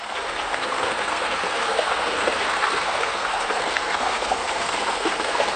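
Water splashing and trickling steadily, like water features spilling into a pool; it fades in over the first second.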